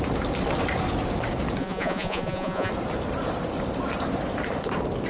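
A bicycle being walked along a paved footbridge: light, irregular clicks and taps, a few a second, over a quiet outdoor background.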